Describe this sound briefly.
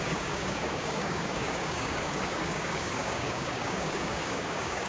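Steady flowing water of a stream, with a few faint clicks here and there.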